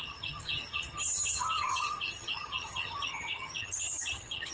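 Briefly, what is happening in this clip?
Birds chirping: repeated short calls at a higher and a lower pitch, over a continuous fast, even trill.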